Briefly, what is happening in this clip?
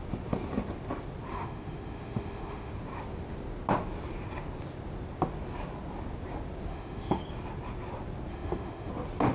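Kitchen knife slicing raw rib eye steaks and knocking against a plastic cutting board.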